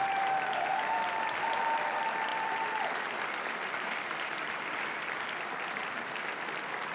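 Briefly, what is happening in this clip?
Large theatre audience applauding steadily during the curtain call, a dense, continuous sound of many hands clapping.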